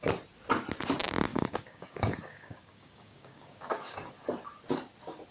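Small corked glass glitter vials being handled and glitter tapped out over a glass mug: a string of sharp clicks and taps, with a brief, louder rustle near one and a half seconds in, then scattered softer clicks.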